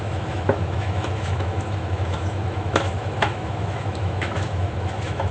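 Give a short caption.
Wet squishing of a hand rubbing herb-and-spice marinade into whole fish in a plastic bowl, with a few short sharp taps.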